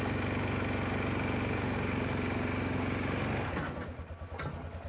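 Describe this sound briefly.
Honda ATV engine running hard at steady throttle while towing a loaded cart up a steep hill.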